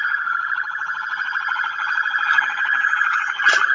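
Police car siren sounding in a rapid, even-pitched pulsing warble as backup units arrive. It is loud and steady, and it cuts off abruptly just before the end.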